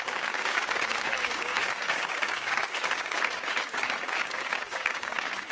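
Studio audience applauding, a dense steady clapping that eases off slightly near the end.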